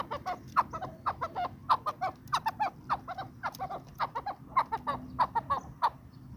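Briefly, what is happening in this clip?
Chukar partridge (chakor) calling.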